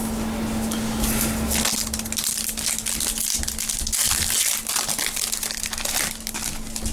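Foil wrapper of a Topps WWE Road to WrestleMania trading-card pack crinkling and tearing as it is ripped open by hand, starting about one and a half seconds in as a run of sharp crackles.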